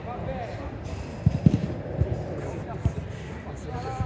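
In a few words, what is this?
football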